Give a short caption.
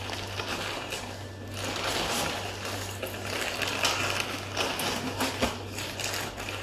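African grey parrot crunching and picking at food held in its foot with its beak.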